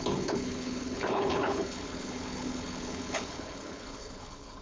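Wood lathe running with a steady hum while a drill bit in a hand-held chuck is withdrawn from the spinning blank, with a couple of clicks and a short scraping clatter. A little after three seconds in, the lathe is switched off and its hum fades as it spins down.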